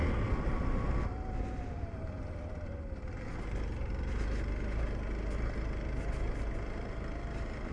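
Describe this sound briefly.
Motorcycle engine running under way, its pitch rising and falling with throttle and gear changes, over a heavy wind rumble on the rider's microphone.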